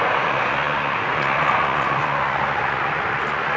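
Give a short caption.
Jet airliner engine noise.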